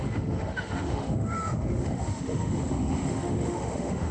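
Cliffhanger carnival ride running, a loud steady rumbling rush. Voices and a couple of short high cries come through about a second in.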